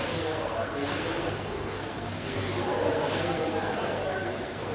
Bezalel Academy of Arts and Design - Cafeteria - Bezalel, noon, Cafeteria
מחוז ירושלים, מדינת ישראל, 21 March 2016